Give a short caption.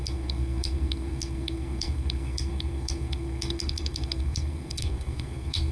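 Loose mechanical keyboard switches with POM plastic housings clicking and clattering against each other as a hand sifts through a pile of them.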